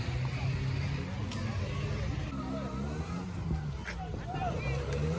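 Off-road 4x4's engine working hard through deep mud, its revs swinging up and down and climbing again near the end.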